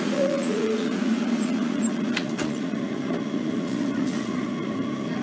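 Kawasaki R160B subway car running along the track, heard from inside: a steady rumble of wheels on rail, with a motor hum that stops about two seconds in and two sharp clicks shortly after.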